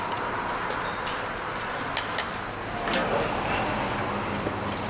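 Steady traffic noise from the street, with a few sharp knocks and clinks standing out, two of them close together about two seconds in.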